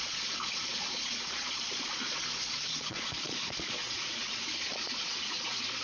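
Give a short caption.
Steady hiss of water running from a garden hose.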